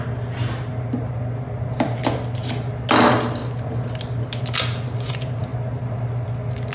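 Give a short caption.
Butter being unwrapped and cut: the wrapper crinkling and tearing, with scattered sharp clicks and knocks.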